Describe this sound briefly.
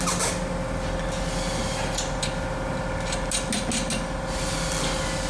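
Small metal clicks and taps from a steel bracket and bolt being fitted by hand to a go-kart steering column.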